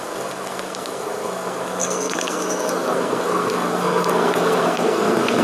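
A flying insect buzzing, a steady low hum that grows gradually louder.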